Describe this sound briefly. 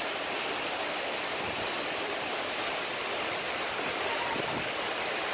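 Kapuzbaşı waterfall pouring down a tall cliff face: a steady, loud rush of falling water.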